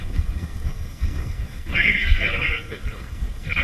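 Low wind rumble and handling noise on a body-worn camera's microphone, with a distant, thin-sounding voice coming in about halfway through and again near the end.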